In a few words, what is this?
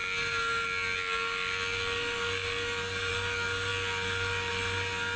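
orbital sander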